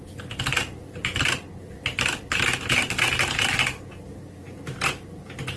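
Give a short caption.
Typing on a Logitech G Pro mechanical keyboard with Romer-G tactile switches.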